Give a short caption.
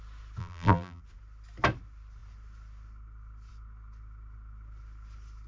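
Cut wooden boards handled and set down on a plywood workbench.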